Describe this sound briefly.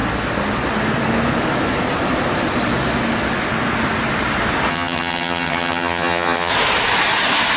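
City transit buses driving past one after another over a steady background of traffic noise.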